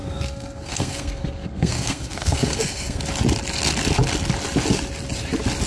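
Hands rummaging in a cardboard parts box and its plastic wrapping: irregular crinkling and rustling with small knocks, over a faint steady hum.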